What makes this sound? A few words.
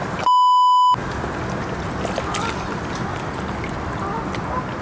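bleep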